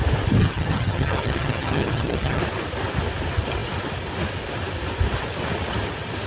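Steady rushing wind noise on the microphone, with a few low knocks in the first second or so.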